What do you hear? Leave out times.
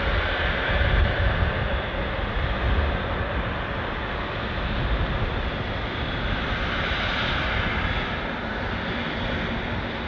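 The twin GE90 turbofan engines of a Boeing 777-300ER airliner running as it rolls slowly on the ground.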